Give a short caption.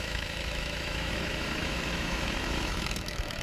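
Honda GX340 single-cylinder four-stroke engine on a mini bike running and revving as the bike is ridden, its pitch rising and falling with the throttle. The sound changes abruptly several times where separate clips are cut together.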